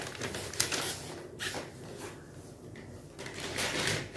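Plastic bags rustling and crinkling as packaged items are handled and packed away, louder near the end.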